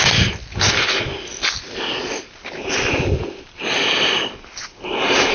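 Footsteps crunching through dry leaf litter and cut branches, about one step a second, with a sharp snap of a twig about one and a half seconds in.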